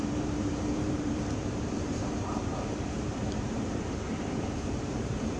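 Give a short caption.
Steady drone of a small tanker under way: a constant engine hum over the rush of wind and sea.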